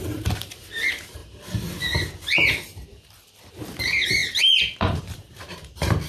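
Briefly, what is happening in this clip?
A bird's short whistled chirps, rising and falling, in about six small groups, over light knocks and clicks of wooden frame pieces being handled and taped.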